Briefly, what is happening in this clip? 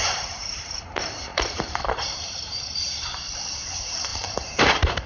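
A CN freight train rolling slowly past as it turns onto the Holly Subdivision. About six sharp metallic clanks come at uneven intervals.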